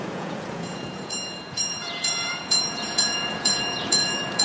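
Railway level-crossing warning bell ringing in a steady beat of about two strikes a second, starting about a second in, over a low background rumble.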